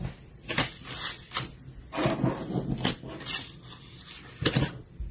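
Paper and cardstock pieces being handled and shuffled: soft rustles and a scattering of light taps.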